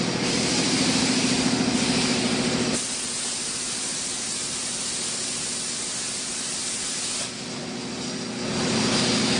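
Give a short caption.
Automatic pneumatic PVC conduit pipe bending machine running: a steady machine hum under long hisses of compressed air.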